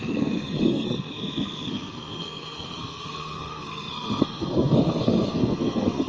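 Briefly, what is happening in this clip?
Kubota M6040SU tractor's four-cylinder diesel engine running steadily while it pulls a rotary tiller through a flooded, muddy paddy, coming closer.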